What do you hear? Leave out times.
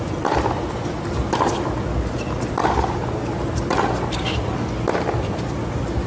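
Tennis rally.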